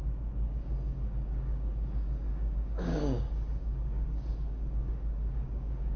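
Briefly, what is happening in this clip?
An ASD tug's diesel engines running with a steady low drone.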